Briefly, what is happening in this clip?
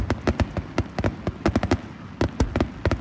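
Fireworks display.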